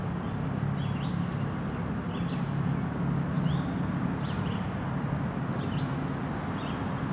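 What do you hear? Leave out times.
Freight train of double-stack container cars rolling past at steady speed.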